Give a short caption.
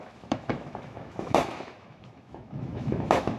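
Fireworks bursting.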